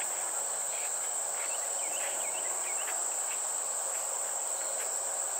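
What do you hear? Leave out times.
Steady high-pitched insect chorus, with scattered bird calls over it.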